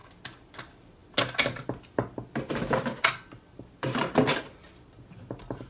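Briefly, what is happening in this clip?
Metal hand-crank pasta machine being handled: scattered knocks, clicks and metal rattles in several short clusters.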